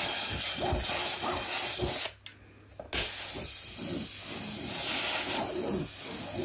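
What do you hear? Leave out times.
Handheld pressurized steam cleaner with a cloth-covered fabric tool, hissing in spurts of steam as the pad is rubbed back and forth over sofa upholstery.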